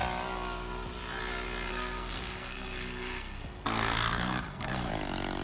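ATV engines running at high revs as two quads race down a dirt drag strip. The sound changes abruptly about three and a half seconds in, and an engine rises in pitch shortly after.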